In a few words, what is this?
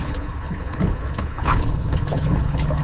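boat engine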